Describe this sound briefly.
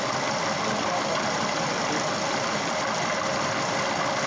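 Small Stirling engine running steadily, turning a generator.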